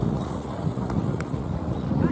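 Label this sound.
vehicle engine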